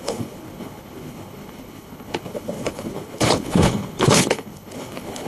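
Cardboard firework boxes handled by hand: light taps and rustles, with two louder bursts of knocking and scraping about three and four seconds in.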